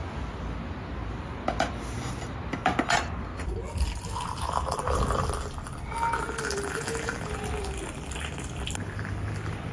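Liquid being poured into a vessel for a few seconds, after several sharp clinks of dishware or glass.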